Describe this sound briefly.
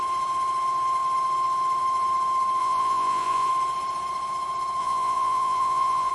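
Small CNC lathe running the roughing pass of an automatic turning cycle, giving a steady high whine at one unchanging pitch.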